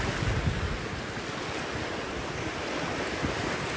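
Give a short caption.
Small lake waves breaking and washing up a sand beach.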